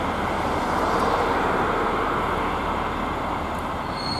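DB class 218 and class 215 diesel-hydraulic locomotives running in multiple past at the head of a heavy train: a steady diesel drone and the rumble of wheels on rail, with a thin, high wheel squeal setting in about four seconds in.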